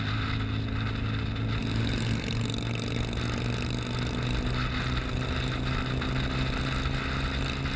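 BMW R nineT's boxer twin engine running steadily at highway cruising speed, its note holding an even pitch, with wind rushing over the helmet-mounted microphone.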